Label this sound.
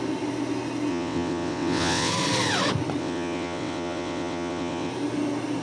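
drill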